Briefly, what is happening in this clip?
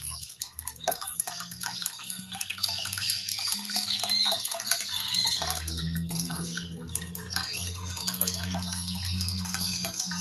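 Small homemade tiered fountain running: thin streams of water falling from the upper tray into the basin, splashing and trickling steadily like a small waterfall.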